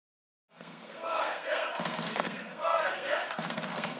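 Men shouting during a football match: loud calls ring out over open-air background noise. The sound starts abruptly after a moment of silence.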